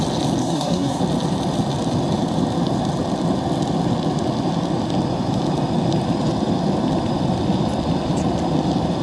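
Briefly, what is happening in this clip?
Steady rushing of a propane camp stove burner heating a cast iron skillet of toasting donuts.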